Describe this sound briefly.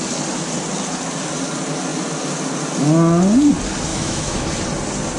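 Burger patties sizzling in a steel frying pan over a gas flame, a steady hiss.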